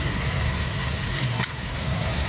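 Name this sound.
camera tap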